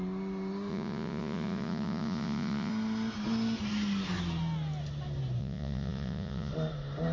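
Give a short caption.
Rally car engine held at high revs as it comes down a gravel stage.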